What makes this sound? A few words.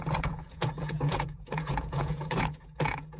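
outboard motor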